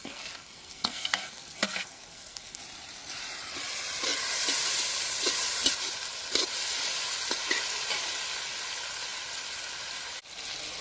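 Chopped tomatoes and onions frying in hot oil in an iron kadai, stirred with a metal slotted ladle. A few light clinks of the ladle come first, then the sizzle builds from about two and a half seconds in as the tomatoes are turned into the oil, with the ladle knocking and scraping against the pan.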